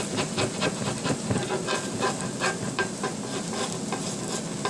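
Rolled chicken birria tacos sizzling on a flattop griddle in a steady hiss, over which an irregular run of sharp clicks and taps comes from a plastic spatula and a second utensil handling them on the griddle.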